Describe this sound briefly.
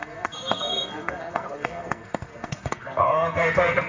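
Crowd voices at a volleyball match with scattered sharp taps.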